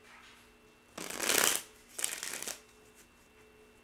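A deck of tarot cards shuffled by hand, in two short bursts: one about a second in, and a shorter one half a second later.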